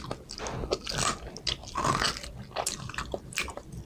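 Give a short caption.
A person biting and chewing on a chunk of boiled beef shank with tendon, with many irregular wet mouth clicks and a few longer noisy stretches of eating.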